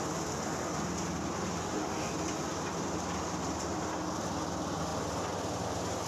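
Electric chicken-plucking machine running steadily, a continuous motor hum under a wash of noise.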